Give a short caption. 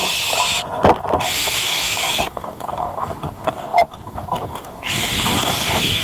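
Wind noise on the microphone of a camera mounted beside a tree.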